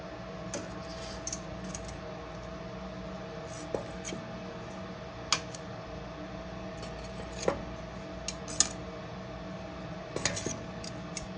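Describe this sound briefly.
Sharp metallic clicks and clinks against a metal pot as fried mobile misti pieces are set one by one into sugar syrup, about twenty at irregular intervals.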